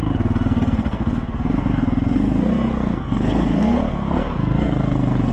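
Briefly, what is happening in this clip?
KTM dirt bike engine running under throttle, its pitch rising and falling as the rider blips and eases off over rocks.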